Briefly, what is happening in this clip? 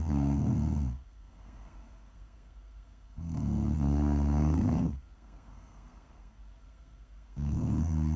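A sleeper snoring loudly.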